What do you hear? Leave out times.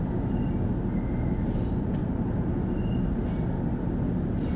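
Inside a KiHa E130 diesel railcar rolling slowly into a station: a steady rumble of engine and running gear.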